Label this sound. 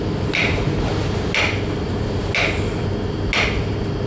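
clicks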